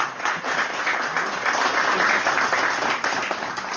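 Audience applauding: many hands clapping in a dense patter that swells in the middle and thins out near the end.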